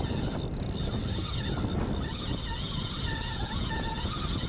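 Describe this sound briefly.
Boat engine running under way, a steady low rumble, with wind buffeting the microphone.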